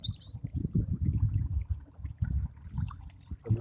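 A small motorboat moving slowly through water under an electric trolling motor, with a low, uneven rumble throughout. A bird chirps briefly near the start.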